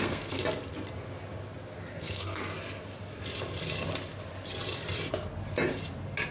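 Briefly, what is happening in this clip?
Jeerakasala rice being tipped from a metal bowl into a pot of water, the bowl clinking and scraping against the aluminium pot's rim in a string of short, sharp clatters while the grains slide and splash in.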